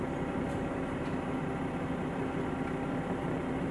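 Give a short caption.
Diesel express railcar heard from inside the passenger cabin. The underfloor diesel engine runs at a steady idle.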